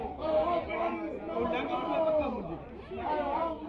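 Chatter of several people talking, the words indistinct.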